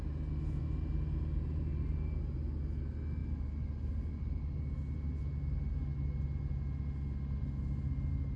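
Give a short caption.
Car engine and road noise heard from inside a moving car: a steady low rumble.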